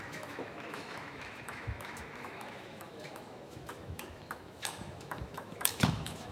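Table tennis ball making sharp, irregular clicks against bat and table, the loudest about five and a half seconds in, over the steady murmur of the hall.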